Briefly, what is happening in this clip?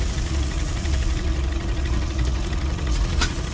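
Boat outboard motor idling steadily.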